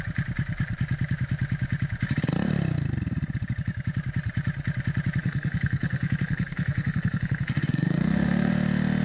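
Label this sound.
motorcycle engine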